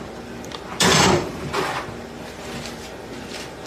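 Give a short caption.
A metal whisk clinking and scraping against a glass measuring jug as the butter tart filling is poured from it.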